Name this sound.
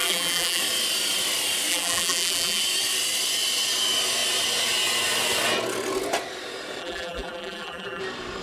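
chop saw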